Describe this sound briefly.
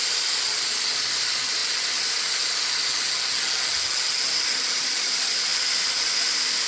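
A few hacksaw strokes on wood.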